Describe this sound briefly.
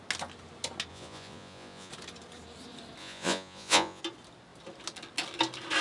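Scattered light taps and clicks at irregular intervals.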